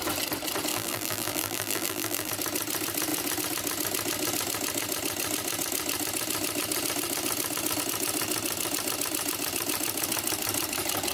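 Yamato straight-stitch sewing machine sewing at a steady fast pace, its needle and hook mechanism clattering evenly. The machine is test-stitching stretch fabric after its hook timing was reset, laying a line of stitches without skips.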